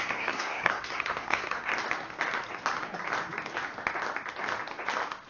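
Audience applauding with dense clapping after a live jazz number. A high, steady whistle carries over the clapping for about the first second.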